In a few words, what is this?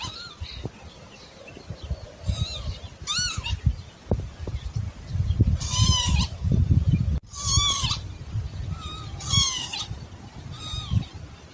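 lapwing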